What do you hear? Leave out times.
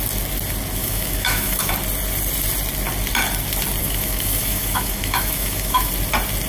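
Spinach, bacon and garlic sautéing in a frying pan with a steady sizzle, broken by irregular clinks and scrapes of a metal spoon stirring against the pan as the spinach wilts.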